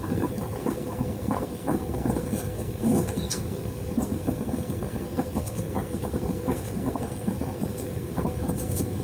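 Pen scratching on paper as a formula is written out by hand: faint, irregular small strokes and taps.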